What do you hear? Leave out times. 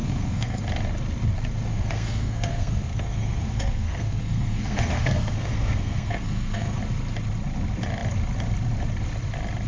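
Outboard motor of a small inflatable boat running steadily, a constant low hum, with a rush of water and wind over it.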